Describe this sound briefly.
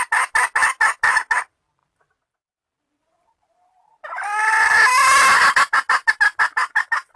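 Junglefowl hen calling, played as a lure recording to draw in wild junglefowl.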